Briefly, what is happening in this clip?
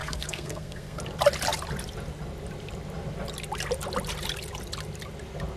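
Water in a shallow bowl trickling and lapping as a koi is handled in it by hand, with a few soft, brief splashes.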